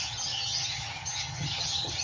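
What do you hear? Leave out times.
Paratha dough sizzling on a hot cast-iron tawa.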